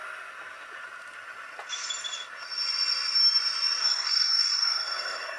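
Sampled Deltic diesel engine sound from a CT Elektronik SL75 DCC sound decoder, played through a tiny sugar-cube speaker in an N gauge Graham Farish DP1 model locomotive. The engine revs up with more growl and grows louder about two seconds in, as a steady high-pitched whine joins it for about three seconds.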